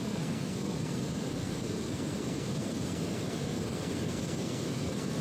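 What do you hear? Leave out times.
Surf breaking on a sandy beach: a steady rush of waves, with wind on the microphone filling the low end.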